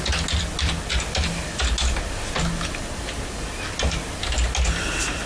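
Computer keyboard being typed on: sharp key clicks in short, uneven runs with small pauses between them.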